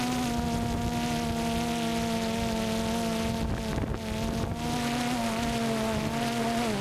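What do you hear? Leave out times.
DJI Phantom quadcopter's motors and propellers buzzing at a steady pitch over a rushing hiss of wind.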